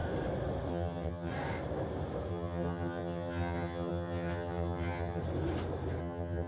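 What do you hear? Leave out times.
Vario LF2R.E low-floor tram running on rails, heard from the driver's cab: a steady rumble of wheels on track with a motor tone and scattered clicks over rail joints.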